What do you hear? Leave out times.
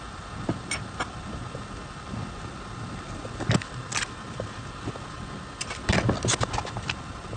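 Scattered small clicks and taps of metal tweezers and fingers handling thin wires on a small circuit board.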